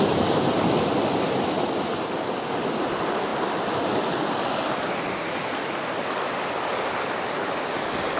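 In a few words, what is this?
ocean waves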